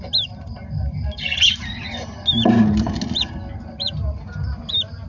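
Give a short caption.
Lovebirds chirping.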